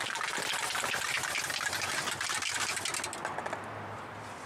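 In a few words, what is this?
power tool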